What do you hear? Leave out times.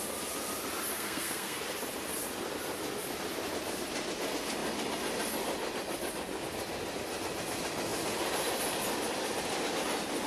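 Freight cars of a mixed train (boxcars, tank cars and covered hoppers) rolling past close by: a steady, loud rumble of steel wheels on the rails with rapid clickety-clack as the wheels cross rail joints.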